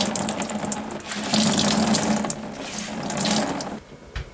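Water wrung from a soaked towel splashing and trickling into a plastic bucket in three surges, the loudest about one and a half seconds in. The towel is full of water sponged up from the boat's bilge.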